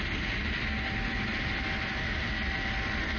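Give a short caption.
HO scale model train running along the track: a steady hiss and rumble of wheels and motor, heard from a camera car riding the train.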